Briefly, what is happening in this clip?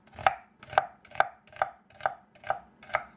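Kitchen knife chopping on a wooden cutting board.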